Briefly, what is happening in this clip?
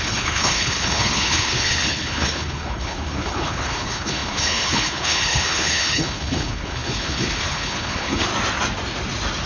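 Loaded coal hopper cars of a freight train rolling past on a curve, their steel wheels squealing against the rail over a continuous heavy rumble.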